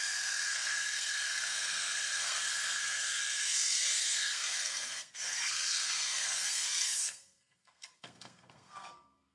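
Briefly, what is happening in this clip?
Evolution Steelsaw 1 metal-cutting circular saw spinning up with a rising whine and cutting through 5/16-inch mild steel plate, a loud high screech of the blade in the steel.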